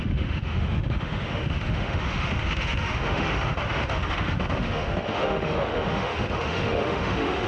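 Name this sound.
jet engine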